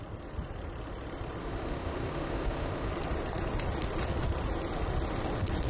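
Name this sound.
wind noise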